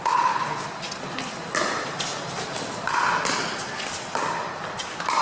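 Pickleball paddles hitting a hard plastic ball in a rally: a string of sharp, short pops at irregular spacing, each with a brief ringing tail.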